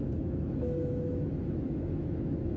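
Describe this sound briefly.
Steady in-flight cabin noise of a jet airliner, engine and rushing airflow heard from a window seat over the wing.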